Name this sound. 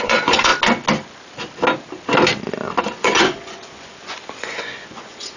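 electrical enclosure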